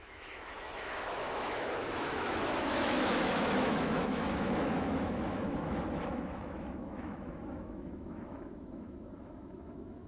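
A loud rushing noise that swells for about four seconds, dropping in pitch as it peaks, then slowly fades away.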